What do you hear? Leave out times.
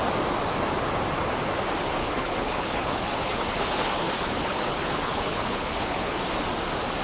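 Sea surf breaking and washing up on a sandy beach: a steady rushing noise that rises and falls slightly with the waves.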